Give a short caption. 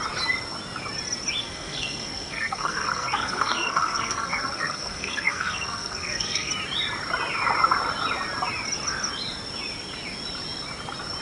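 Dawn chorus: many birds calling and singing at once in short chirps and whistles, over a steady high-pitched trill.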